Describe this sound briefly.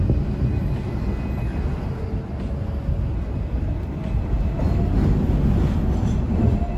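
Hong Kong double-decker electric tram running on street track, heard from on board: a steady rumble of steel wheels on rail, with thin squealing tones from the wheels at times.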